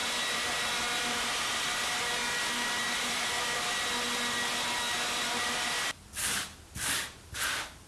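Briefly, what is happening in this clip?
Electric plunge router running steadily as it is pushed along a planing jig, flattening a wooden tabletop.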